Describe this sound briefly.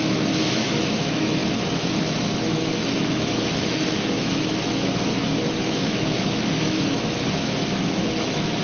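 Stationary long-belt sander running steadily with a 40-grit belt.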